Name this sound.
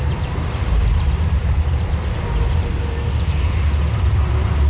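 wind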